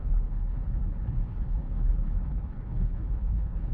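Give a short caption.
Jeep Wrangler driving with the windows down: steady wind rush through the open cabin over a low road and engine rumble.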